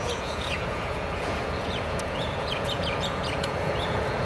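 Diesel locomotives hauling a coal train, a steady low engine rumble that slowly grows louder as the train approaches. Birds chirp several times over it.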